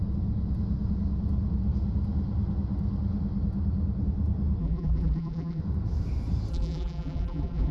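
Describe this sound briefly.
Norfolk Southern diesel freight locomotives rumbling low and steadily as they lead a train across a stone arch bridge.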